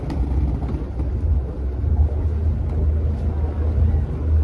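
The Lagoon 440 catamaran's diesel engines running at low idle while the boat manoeuvres in to the fuel dock: a steady low rumble with some wind noise.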